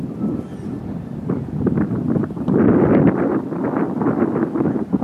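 Wind buffeting the camera microphone in uneven gusts, strongest about halfway through.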